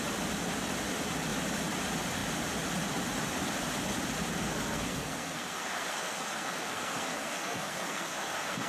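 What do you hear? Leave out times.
Steady rushing noise of airliner jet engines at taxi idle across the airfield.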